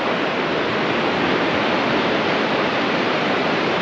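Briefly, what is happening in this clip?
Ocean surf on a beach: a steady, continuous wash of breaking waves with no single wave standing out.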